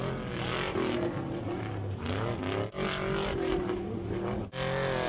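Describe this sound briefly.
Off-road race trucks' engines revving hard and accelerating across sand, pitch climbing and dropping with throttle and gear changes. The sound cuts abruptly from one run to the next several times.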